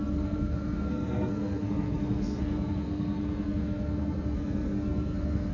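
Steady loud drone of machinery running in a chiller plant room, with a constant hum over a low rumble.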